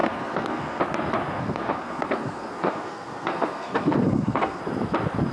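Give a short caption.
Aerial fireworks bursting.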